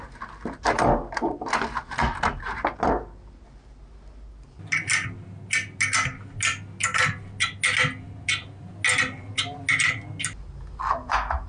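Metal clicks and knocks of an old rusty spring scale and its hook being handled on a wooden bench. After a short quiet gap comes a regular run of sharp metallic clicks, about two a second, over a low steady hum.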